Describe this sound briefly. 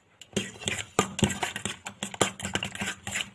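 A metal fork mashing banana in a stainless steel bowl, its tines clicking and scraping against the metal in fast runs of strokes.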